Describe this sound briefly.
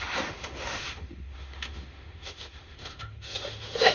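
Bricklayers' steel trowels scraping through mortar and clinking against bricks as they are laid, in irregular short strokes.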